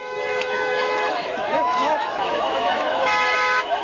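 A car horn honks in a long blast that stops about a second in, then sounds again briefly near the end, over a crowd of people shouting.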